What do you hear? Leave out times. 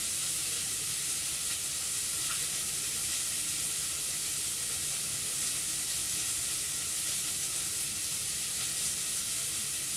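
Steady, even high hiss with no distinct events, typical of a camera microphone's own noise.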